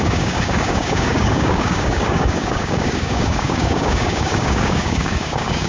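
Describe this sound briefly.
Wind buffeting the microphone in uneven gusts, over the steady wash of small waves on the shore.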